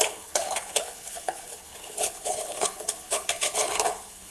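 Metal spoon clinking and scraping against a container, a run of short, irregular clinks.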